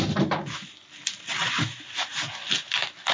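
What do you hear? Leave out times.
Hands unpacking a cardboard box: cardboard flaps and foam packing sheets scraping and rustling, broken by several dull thumps.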